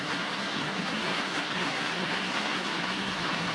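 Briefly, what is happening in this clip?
OO-gauge model trains running on the layout: a steady whir of motors and wheels on the track.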